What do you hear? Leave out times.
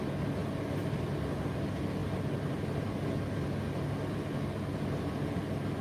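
Indesit IDC8T3 condenser tumble dryer running with a steady low hum and whir, with a few faint ticks now and then.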